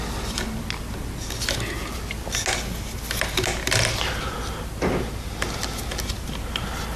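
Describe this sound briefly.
Hand saddle stitching of leather: steel needles ticking against each other and the leather, and thread pulled through the stitching holes in about five short swishes between irregular light clicks.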